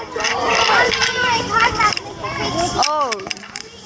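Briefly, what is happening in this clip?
Background voices of people talking, including a child's voice, with a few sharp clicks among them.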